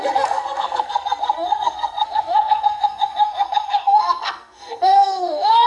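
High-pitched laughter in rapid repeated bursts, with a brief pause shortly before the end before the laughing resumes.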